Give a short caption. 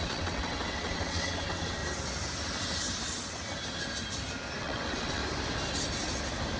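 Norfolk Southern freight train's cars rolling steadily past: a continuous rumble of steel wheels on rail.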